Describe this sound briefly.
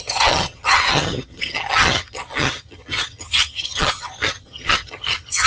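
Close-miked crunching and chewing of ice. First come rapid bites into ice chunks coated in green powder.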